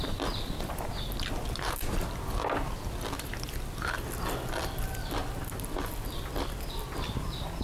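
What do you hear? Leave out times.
Close-miked chewing and biting of crisp raw vegetables and green papaya salad.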